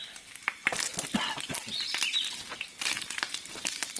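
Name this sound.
songbird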